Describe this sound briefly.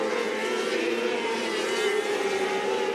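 Several 600cc micro sprint cars racing, their 600cc motorcycle engines running at high revs. The pitch wavers up and down continuously as the cars lift, accelerate and pass through the turns.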